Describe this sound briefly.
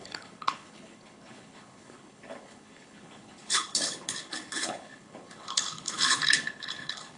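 Dry treats rattling inside hard plastic DogPyramid treat-dispensing toys as dogs nose and tip them over: bursts of quick clattering.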